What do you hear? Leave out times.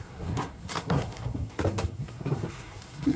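Footsteps, knocks and clothing rustle as a person steps up onto a raised floor and walks across tatami, with the phone jostled in hand.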